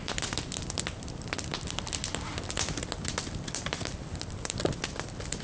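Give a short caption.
Log campfire crackling and popping, with irregular sharp snaps, a few of them loud, over a soft hiss of burning.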